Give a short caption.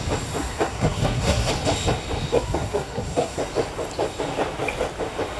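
Queensland Railways C17 class 4-8-0 steam locomotive pulling its train away, its exhaust beating in a fast, even rhythm over a steady hiss of steam, with the carriages running along the track.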